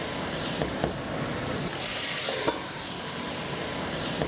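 Food frying and sizzling steadily in stainless steel pots, with stirring and a few light knocks of metal. The sizzle swells for a moment about two seconds in.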